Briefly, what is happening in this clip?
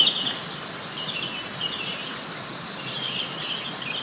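A steady, high, unbroken insect drone, with many short, high bird chirps scattered over it. A few chirps are louder than the rest.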